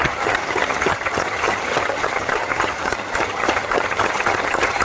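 Audience applauding: dense clapping from a large crowd, with one clapper close by standing out in louder single claps.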